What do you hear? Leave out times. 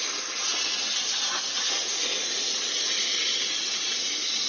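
Water from a garden hose pouring steadily into the plastic wash tub of a twin-tub portable washing machine, filling it over a load of towels.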